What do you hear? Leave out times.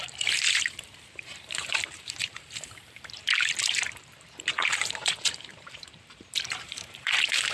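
Water splashing and sloshing in irregular bursts.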